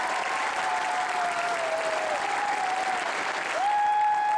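Audience applauding steadily, with long high-pitched tones held over the clapping; one sinks slowly in pitch through the first half, and another starts about three and a half seconds in and holds steady for over a second.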